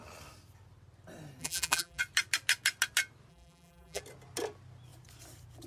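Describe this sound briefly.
A utensil clinking against a dish while fish is tossed in its marinade.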